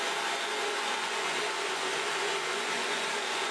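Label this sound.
pipe threading machine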